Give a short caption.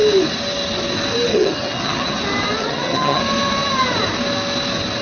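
Cordless stick vacuum cleaner running as it is pushed over a hard floor.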